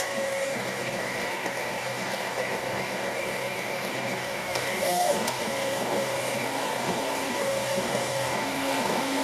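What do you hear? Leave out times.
FDM 3D printer printing: its stepper motors whine in short pitched notes that start, stop and change pitch as the print head moves, over the steady hum of the cooling fans.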